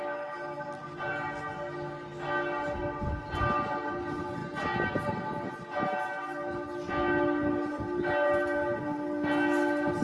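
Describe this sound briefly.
Several church bells ringing together in a continuous peal. Strike follows strike, so their tones overlap into one sustained ringing.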